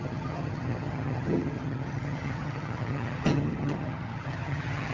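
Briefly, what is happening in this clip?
Steady street traffic with engines running and humming, their pitch drifting.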